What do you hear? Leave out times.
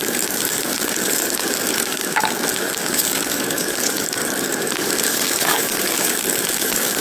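Small pieces of food sizzling and frying in oil in a titanium frying pan on a gas canister stove, with the clicks and scrapes of a utensil stirring them now and then.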